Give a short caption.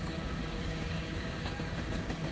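Covered hopper cars of a freight train rolling past: a loud, steady rumble of steel wheels on rail, with a few sharp clacks as the wheels pass over the track.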